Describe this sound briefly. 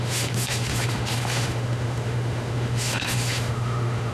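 Sheets of paper rustling and crinkling in short scattered bursts as a sheet laid on wet paint is handled and peeled back off, over a steady low hum.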